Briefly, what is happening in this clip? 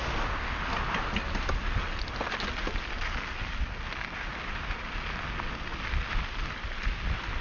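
Wind buffeting the microphone and mountain bike tyres rolling and crunching over a dirt and gravel trail.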